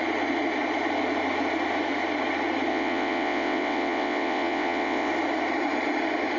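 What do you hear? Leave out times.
Loud steady static hiss from the speaker of a 1977 Zenith Chromacolor II portable colour TV tuned to no station, starting abruptly as the set comes on, with a low hum underneath.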